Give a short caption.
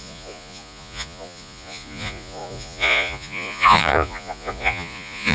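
Water sloshing and knocking, muffled through a waterproof action-camera housing held just under the surface, coming in several short bursts.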